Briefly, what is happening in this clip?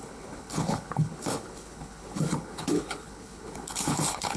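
Irregular soft rustles and light taps in several short clusters.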